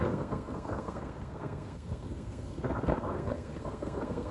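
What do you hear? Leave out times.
Wind buffeting the microphone aboard a car ferry under way, gusting unevenly over the steady rush of the ship's running noise and the sea.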